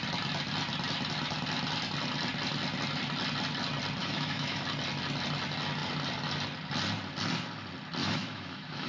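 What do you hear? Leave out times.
Ford 59AB flathead V8 on straight pipes, firing up and running rough.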